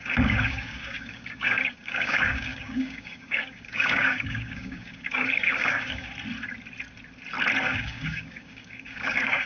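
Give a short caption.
Canoe paddle strokes in lake water.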